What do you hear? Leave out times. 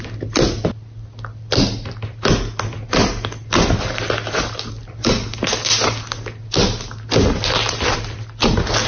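Homemade clear slime mixed with beads and glitter being kneaded and squeezed by hand, giving runs of sharp clicks with two short pauses.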